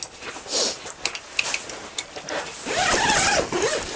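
Light clicks and rattles of hands working a small fish off a hook. About three seconds in comes a louder, wavering squeal that rises and falls in pitch for about a second.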